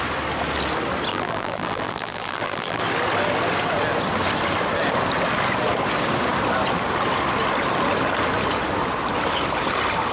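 Small waves lapping and splashing at the water's edge of a calm tidal bay, a steady fine watery crackle.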